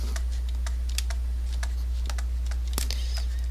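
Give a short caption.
Pen stylus tapping and scraping on a tablet while handwriting, heard as a scatter of light, irregular clicks over a steady low hum.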